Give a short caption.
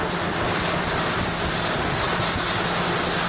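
Stone crushing plant running: a conveyor carrying crushed rock and a vibrating screen give a steady, loud mechanical noise with a steady hum.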